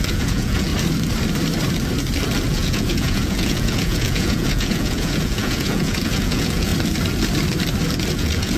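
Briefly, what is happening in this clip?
Hail pelting down through tree leaves and onto the ground: a dense, steady roar of countless small impacts.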